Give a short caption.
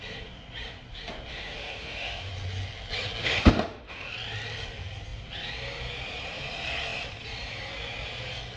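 LaTrax 1/18-scale rally car's electric motor whining in bursts as it speeds up and slows, with its tyres rubbing on a hardwood floor.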